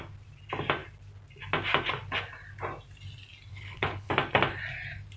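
A metal spoon clinks and scrapes against a paniyaram pan as kuzhi paniyaram are turned over one by one in their hollows: a string of irregular sharp taps, with a steady low hum underneath.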